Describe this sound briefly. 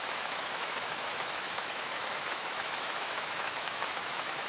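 Steady rain falling, an even hiss with scattered drops ticking through it.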